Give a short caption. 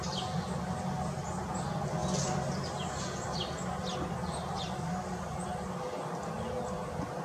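Birds chirping: many short, high chips at irregular intervals, over a steady low background rumble.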